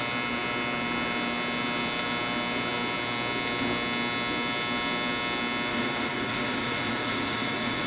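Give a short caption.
AC TIG welding arc on cast aluminum.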